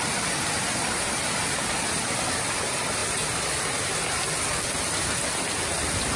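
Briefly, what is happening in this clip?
Heavy rain pouring down in a steady, dense hiss onto paved ground and a parked car.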